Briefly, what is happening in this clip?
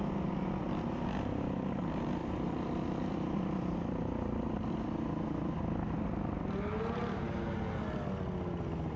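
Dirt bike engines running on the road, their pitch rising and falling as the throttle opens and closes. The rider's own bike is the nearest and loudest.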